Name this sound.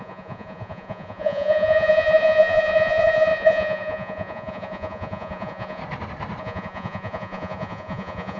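steam locomotive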